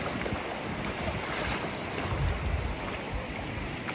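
Wind buffeting the microphone over the wash of the sea, with feet splashing through shallow water. A brief, brighter splash comes about one and a half seconds in.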